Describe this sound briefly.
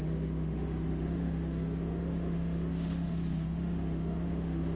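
Polaris RZR side-by-side's engine running steadily under load at trail speed, heard from the cab.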